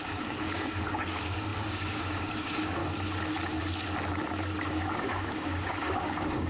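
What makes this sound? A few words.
kayak in water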